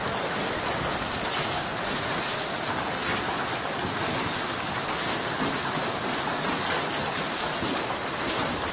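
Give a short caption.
Heavy hailstorm: hailstones and rain pelting down together, a loud, dense, steady din of impacts.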